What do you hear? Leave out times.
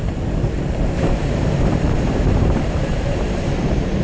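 Steady wind rumbling over a GoPro's microphone from riding an electric scooter along a highway.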